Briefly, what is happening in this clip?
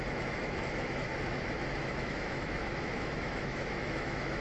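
Heavy diesel locomotive engine running as a long freight train of coal wagons rolls slowly past on the station tracks.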